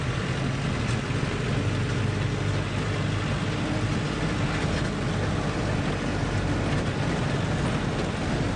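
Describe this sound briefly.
A road vehicle driving at a steady speed: a continuous low rumble of engine and road noise, heard from on board.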